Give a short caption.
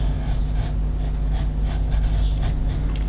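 Pencil scratching on paper in many short, quick back-and-forth strokes as lines are gone over and darkened, over a faint steady low hum.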